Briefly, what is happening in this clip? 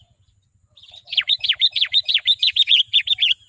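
Sooty-headed bulbul calling.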